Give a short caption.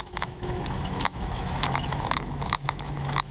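A vehicle driving through city traffic: its engine and road noise, with a low engine tone that rises and falls as the speed changes, and rough buffeting on the outside microphone.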